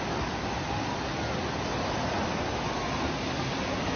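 Steady rush of water from a wave pool, waves washing up the shallow beach with waterfalls pouring behind, and a short click near the end.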